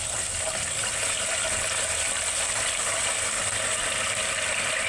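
Ginger-garlic paste sizzling steadily in hot oil with whole spices as it is lightly fried.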